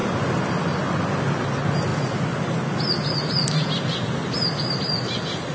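A small songbird sings two short runs of quick, high, falling chirps, each of about four notes, over a steady background hum of city traffic.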